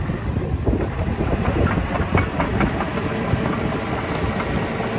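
Hyundai R145LCR-9A crawler excavator's diesel engine running while the machine travels on its steel tracks, with rapid irregular clanking and clicking from the tracks, busiest in the first few seconds.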